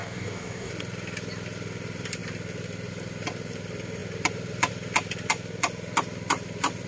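A steady low engine hum. From about halfway there is a quick run of sharp knocks, about three a second, like repeated striking or hammering.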